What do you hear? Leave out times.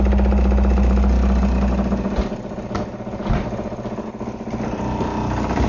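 GE GNE25JMKCFES French-door refrigerator making an abnormal, engine-like mechanical humming and droning noise.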